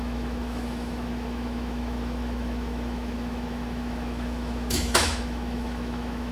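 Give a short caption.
Steady motor hum with a constant low tone, broken by a few short knocks.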